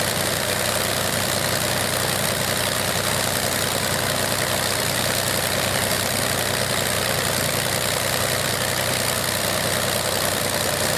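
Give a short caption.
Antique aeroplane's piston engine running steadily, its propeller turning, with no change in speed.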